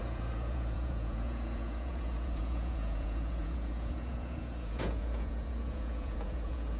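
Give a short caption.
Hydraulic excavator's diesel engine running steadily as the machine digs and swings its bucket.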